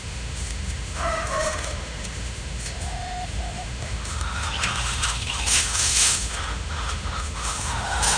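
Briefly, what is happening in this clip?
Chickens clucking in a long rapid run of clucks.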